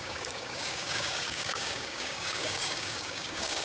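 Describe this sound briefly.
Shallow stream trickling over rocks, with splashes and knocks as a stick is poked into the water among the stones.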